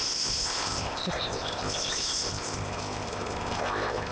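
Fishing reel ticking rapidly in bursts while a large brown trout is being played on the rod, with a single knock just over a second in.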